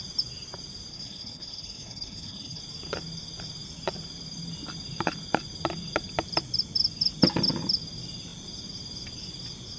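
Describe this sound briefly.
Forest insect chorus: a steady high-pitched drone of crickets.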